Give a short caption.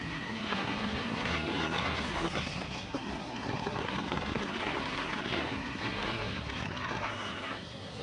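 Indoor rental go-kart's motor at racing speed, heard from a camera on the kart.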